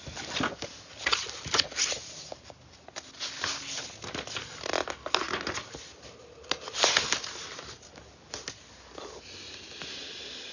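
Pages of a paperback book being flipped through by hand: a string of quick, irregular papery swishes and flutters that dies down near the end.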